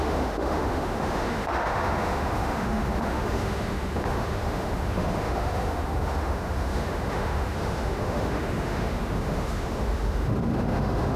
Bismarckstraße, Universität Mannheim, Deutschland - Universität Mannheim, Empfangshalle
Empfangshalle, Menschen, Gespräch, Schritte, Hall
Baden-Württemberg, Deutschland, 4 June 2022